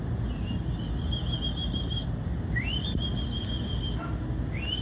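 High, drawn-out whistling tones, three in a row, each sliding up and then held for a second or two with a slight waver. A single sharp knock sounds about two and a half seconds in.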